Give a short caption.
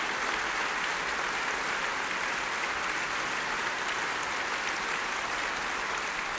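Large audience applauding in a concert hall.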